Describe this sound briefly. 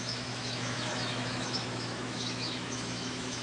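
Birds chirping off and on over a steady low hum.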